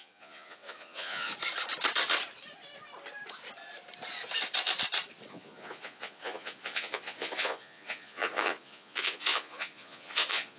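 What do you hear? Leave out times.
Short bursts of a cordless drill and impact driver boring into and driving screws through a pine timber frame joint.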